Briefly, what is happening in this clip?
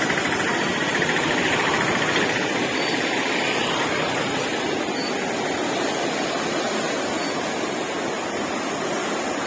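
Steady rushing of a river in full flood, its fast muddy current churning and swirling.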